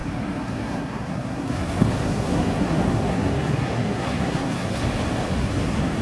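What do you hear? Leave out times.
Surf breaking and washing up a sandy beach, the noise swelling and easing in slow surges as each wave comes in, with wind noise on the microphone.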